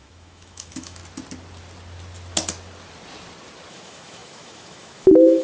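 Computer keyboard typing: a quick run of about six keystrokes, then one louder keystroke. Near the end comes a short, loud, low thud with a brief pitched ring, the loudest sound here.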